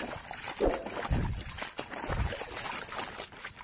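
Muddy water sloshing and splashing as a plastic toy train is swished by hand through a basin to wash the mud off, with a few heavier sloshes about one and two seconds in.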